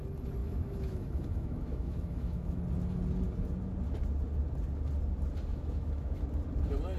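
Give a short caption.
2008 Blue Bird school bus driving at steady street speed, heard from the driver's seat inside the cab: a continuous low engine drone with road rumble.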